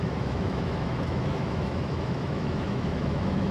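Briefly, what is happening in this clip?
Car engine and tyre noise heard from inside the cabin while driving slowly: a steady low hum.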